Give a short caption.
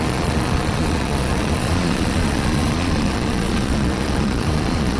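2008 Lincoln MKZ's 3.5-litre V6 idling steadily.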